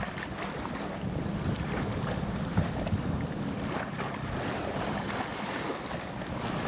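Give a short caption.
Wind-driven waves of choppy, muddy water lapping and splashing against the shore and wooden posts in irregular surges, with wind gusting on the microphone.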